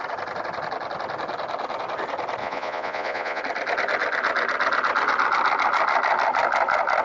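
Small engine of a motorized bicycle running with a rapid, even popping beat, growing louder from about halfway through as the bike comes close.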